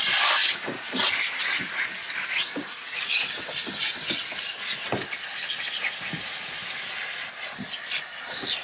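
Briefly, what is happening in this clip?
Steam cleaner wand with a brush tip blasting steam into a car's engine bay: a steady, high hiss with many short crackles and spits running through it.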